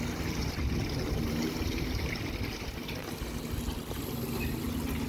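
Small garden pond waterfall splashing and trickling steadily into the pond.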